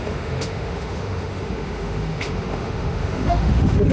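Steady low rumble of a motor vehicle running nearby, with a faint steady hum.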